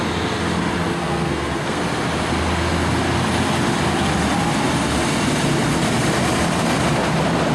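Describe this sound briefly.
A Stuttgart DT8 Stadtbahn light rail car passing on street track.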